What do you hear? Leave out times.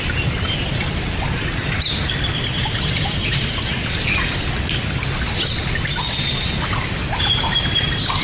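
Cockatiels chirping and whistling: many short high chirps and warbles.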